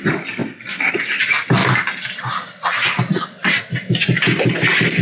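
Four-week-old collie puppies play-wrestling: small puppy growls and grumbles with scuffling paws and mouthing, in short irregular bursts.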